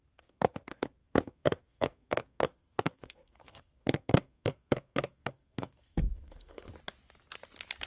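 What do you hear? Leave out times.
Long fingernails tapping rapidly on a small cardboard candy box close to the microphone, a dense patter that thins out to separate taps. Further on, fingernails tap and scratch on a large cardboard box, with hissier scraping runs.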